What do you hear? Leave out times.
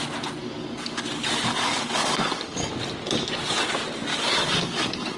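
Heavy tent fabric rustling and crumpling as it is pushed up along the camper roof frame, with several sharp clicks of snap fasteners being pressed into place.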